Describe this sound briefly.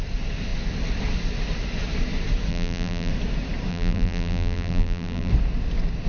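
Steady rumble of a vehicle driving over a rough, wet, rock-strewn road, heard from inside the cab, with wind noise on the microphone.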